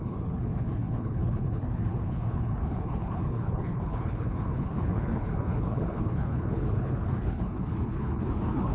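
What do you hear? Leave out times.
Steady road and engine noise heard from inside a moving car's cabin, a low rumble with a hiss above it.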